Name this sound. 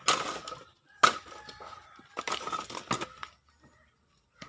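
rooster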